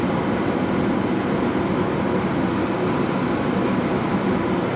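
Steady mechanical running noise from the refrigeration equipment's machinery compartment, an even whir with no distinct clicks or changes.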